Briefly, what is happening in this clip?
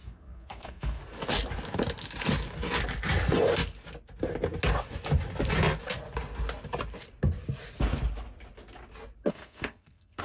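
A cardboard shipping box being torn open by hand: uneven ripping and rustling of cardboard and tape in several spells, with a few sharp clicks.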